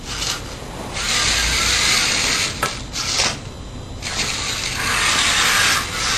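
LEGO Mindstorms robot's electric motors and gears whirring in three spells as it drives and works its claw to pick up a ball, with two sharp clicks about two and a half seconds in.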